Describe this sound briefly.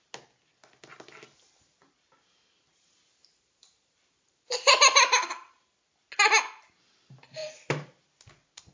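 A toddler laughing out loud in quick pulsing bursts.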